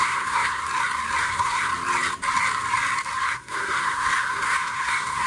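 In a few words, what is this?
coffee grinder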